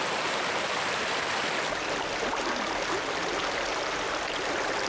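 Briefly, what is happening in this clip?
Shallow mountain creek running over rocks close by, a steady even rushing.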